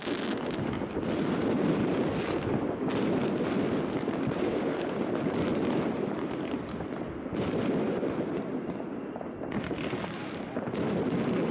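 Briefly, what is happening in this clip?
Many aerial fireworks and rockets going off across a city at once: a loud, near-continuous din of overlapping bangs and crackles, with no let-up.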